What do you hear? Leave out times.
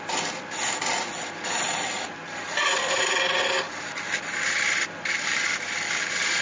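A turning tool scraping and cutting a jackfruit-wood vase spinning on a wood lathe: uneven rasping over the lathe's steady low hum. After a short lull, an angle grinder with a sanding disc starts up and runs steadily, sanding the wood.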